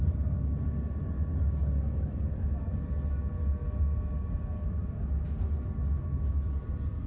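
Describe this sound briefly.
ASEA M31 articulated tram heard from inside, slowing to a stop.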